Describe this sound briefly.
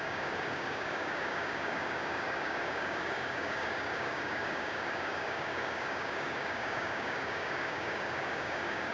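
Steady, unchanging train noise, an even rushing sound with no distinct beats or pitch changes.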